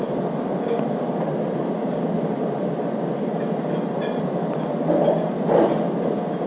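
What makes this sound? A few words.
camshaft installer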